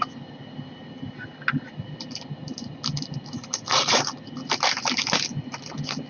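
Trading cards handled and set down on a desk by gloved hands: scattered light clicks and taps of card on card and desk, with two longer rustling spells about three and a half and four and a half seconds in.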